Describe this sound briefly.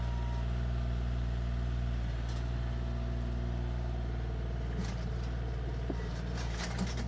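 Bobcat CT2025 compact tractor's diesel engine running steadily under light working load.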